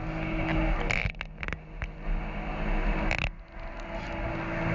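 MotoJet jet boat's engine running at speed under a rush of wind and water. Its steady note drops away about a second in and comes back strong near the end, with a few sharp knocks along the way.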